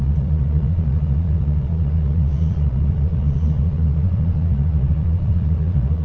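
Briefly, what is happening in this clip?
Steady low rumble inside a train's driver's cab, with a few faint clicks now and then.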